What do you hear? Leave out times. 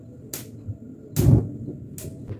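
Chopped red chili mixture frying in hot oil in a nonstick pan.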